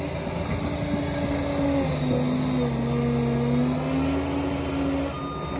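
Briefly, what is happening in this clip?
Liebherr 746 crawler dozer running under work, with a steady loud whine over a low rumble.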